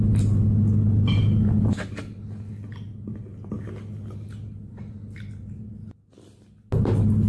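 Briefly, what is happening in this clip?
Close-miked eating sounds: scattered clicks and smacks from chewing and a plastic spoon in a glass bowl of sauce, over a steady low hum.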